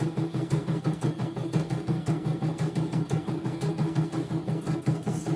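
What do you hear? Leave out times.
CNY E900 computerised embroidery machine stitching out a design, its needle mechanism running in a rapid, steady rhythm.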